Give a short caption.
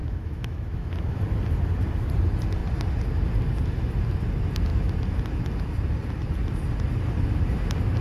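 Road noise inside a car driving at highway speed: a steady low rumble of tyres and engine through the cabin.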